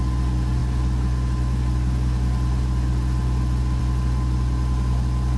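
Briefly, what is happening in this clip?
Tour boat's engine running steadily under way, heard from on board as a loud low drone.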